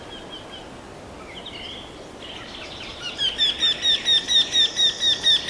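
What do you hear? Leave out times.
Eurasian wryneck singing.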